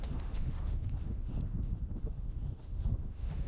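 Wind blowing hard on the microphone, a steady low rumble, with a string of footsteps on snow-covered river ice.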